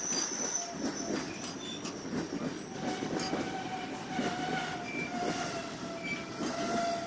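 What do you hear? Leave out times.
Goods train wagons rolling past close by, a steady rumble with repeated clicks of wheels over the rails.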